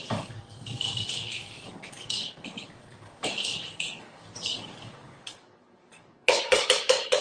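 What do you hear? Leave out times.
Electric hand mixer working oat-cookie dough in a bowl, run in several stretches with short pauses between them.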